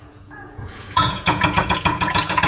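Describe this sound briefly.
Fork beating a raw egg in a ceramic dish: fast, repeated clicks of the metal tines striking the dish.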